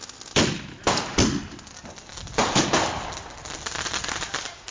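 Firecrackers and fireworks going off: about seven sharp, loud bangs at irregular intervals, each trailing off in an echo.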